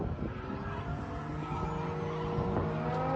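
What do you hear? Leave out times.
Drift cars' engines revving, the pitch rising and falling as they pass along the circuit.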